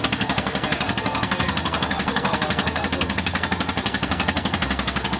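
Fishing boat's engine running steadily under way, with a fast even beat of about a dozen pulses a second.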